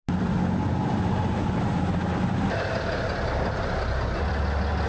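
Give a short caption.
Canal express boat's engine running loudly and steadily, with the rush of water spray along the hull.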